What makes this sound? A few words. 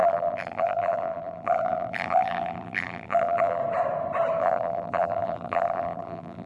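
dog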